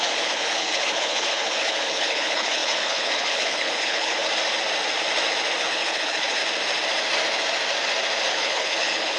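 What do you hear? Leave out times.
Train running through a rail tunnel: a steady rush of wheel and air noise, echoing off the tunnel walls.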